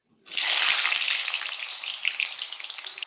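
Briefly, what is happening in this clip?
Potato chunks frying in hot oil in a kadai.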